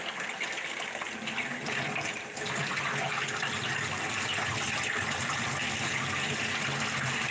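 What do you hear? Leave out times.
Water running steadily, as from a tap, with a few short knocks along the way.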